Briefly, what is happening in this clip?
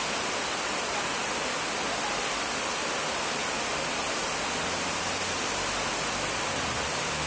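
Aquarium water and aeration: a steady rushing, bubbling hiss of water and air bubbles in the tank, unchanging throughout.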